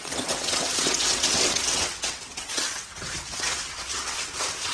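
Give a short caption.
Plastic packaging crinkling: a clear plastic bag being handled and opened as a strip of small sealed plastic bags of diamond-painting drills is pulled out and spread about.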